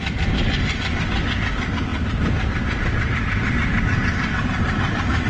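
Diesel locomotive hauling an express train, its engine running steadily under load, heard from an open coach door together with wheels clattering over the rails and wind rush.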